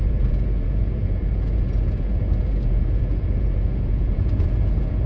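Steady low rumble of road and engine noise heard inside a car cruising at expressway speed.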